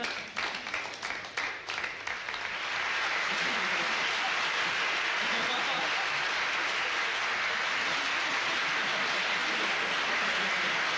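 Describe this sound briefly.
Audience applause.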